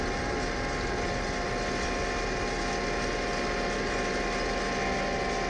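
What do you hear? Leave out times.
John Deere 2038R compact tractor's three-cylinder diesel running steadily under load while pulling a chain drag harrow across pasture, with a rattling clatter from the harrow.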